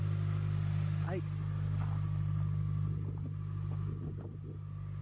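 Mitsubishi Lancer GTS four-cylinder engine idling steadily with a constant low drone.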